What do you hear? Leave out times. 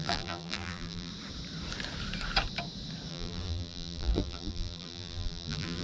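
Scattered knocks and clicks of an angler moving about on foot and handling a spinning rod and reel.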